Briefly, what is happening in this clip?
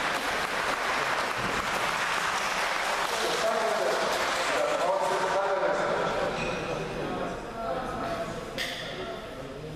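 A hall audience applauding, with people's voices calling out over the clapping.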